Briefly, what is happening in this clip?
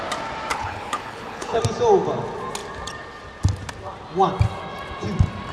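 Badminton rally on an indoor court: sharp racket strikes on the shuttlecock, shoe squeaks on the court floor and footfalls. These play over crowd noise that slowly dies down as the point goes on.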